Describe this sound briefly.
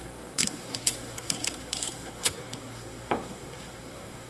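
A few light metallic clicks and taps.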